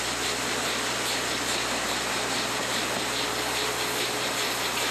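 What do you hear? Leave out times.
Steam locomotive C58 239 working hard up the grade, its exhaust beats faintly pulsing through the steady rumble and rail noise of the coach it hauls.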